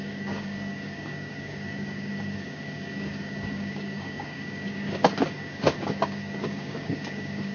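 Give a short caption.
Steady electrical hum from two stainless-steel upright commercial refrigerators, with a thin high whine over it. A few sharp knocks and rustles from items being handled in a cardboard carton.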